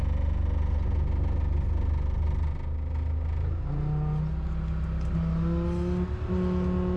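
Tractor engine running, heard from inside the cab. About two and a half to three and a half seconds in it speeds up and then holds steady at the higher speed.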